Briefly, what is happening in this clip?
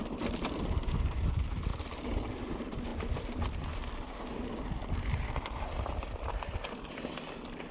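Mountain bike riding a dirt trail: wind buffeting the microphone over the noise of the ride, with frequent knocks and rattles as the bike goes over bumps.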